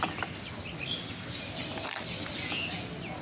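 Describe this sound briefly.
Hard toast cracking and crunching under an animal's bites.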